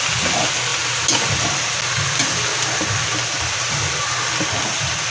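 Chopped lechon (roast pork) sizzling in a wok as it is stir-fried, a steady frying hiss. The stirring utensil knocks sharply against the wok twice, about one and two seconds in.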